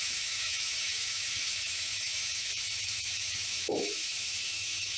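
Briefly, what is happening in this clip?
Masala-coated red snapper pieces shallow-frying in a little hot oil, a low steady sizzle.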